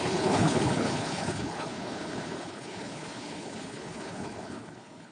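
Waves breaking on a rocky shore with wind buffeting the microphone, fading out near the end.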